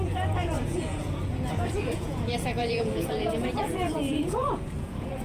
Cl., Bogotá, Colombia - Interludios U Pedagógica 2022
Es la jornada 2022 de Interludios, un espacio de reflexión y creación desde las artes escénicas, dramaturgias y sonoras.
Registrado en formato bianual con Zoom H3-VR